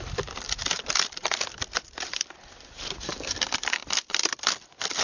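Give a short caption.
A light wooden crate being torn apart by hand, its thin slats cracking and splintering in a string of irregular sharp snaps.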